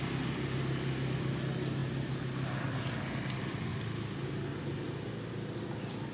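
A motor vehicle engine running steadily as a low hum, with outdoor background noise, easing off slightly near the end.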